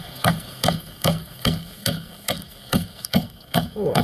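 Hammer driving a nail into a wooden post: a steady run of about eleven sharp blows, roughly two and a half a second.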